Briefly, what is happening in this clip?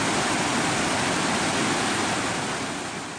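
Waterfall rushing.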